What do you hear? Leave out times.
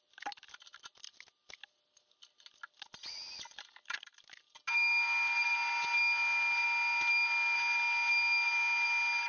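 Clicks and knocks of a tape measure and tools being handled on a metal base plate on a workbench.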